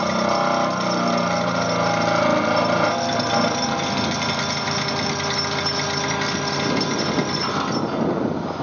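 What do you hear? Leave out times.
Excavator-mounted hydraulic pile driver working a steel Larssen sheet pile into the ground: a loud, steady mechanical drone with a low hum that wavers in pitch.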